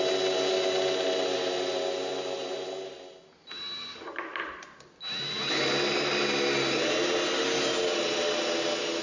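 Cordless drill boring into plywood with a 7/8-inch Forstner bit, countersinking a hole for a threaded insert; the motor runs steadily for about three and a half seconds, then winds down. After a pause with a few short bursts, the drill runs again for about four seconds, boring a smaller hole with a twist bit, its pitch dipping briefly under load.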